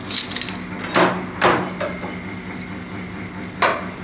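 Steel hand tools (sockets and spanners) clacking against one another as they are handled: about six sharp metallic knocks, the two loudest a little over a second in.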